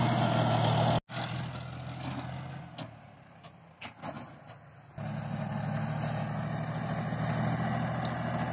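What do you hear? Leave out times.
John Deere 5045 D tractor's three-cylinder diesel engine running steadily while the tractor pushes soil with a front dozer blade.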